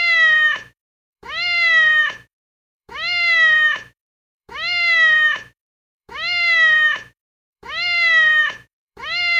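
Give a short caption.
Farm animals calling.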